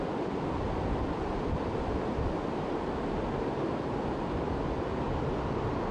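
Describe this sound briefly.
Steady rush of flowing river water mixed with wind, which buffets the microphone in uneven low rumbles.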